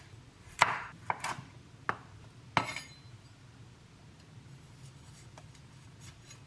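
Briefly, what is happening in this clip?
Chef's knife cutting broccolini and broccoli on a bamboo cutting board.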